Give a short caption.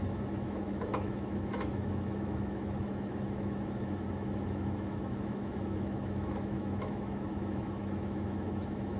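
Kitchen range hood fan running with a steady hum and a low tone, with a few light clicks over it.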